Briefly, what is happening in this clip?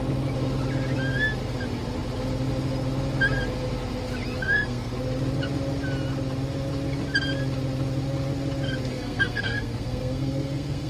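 Engine idling steadily at a low, even pitch.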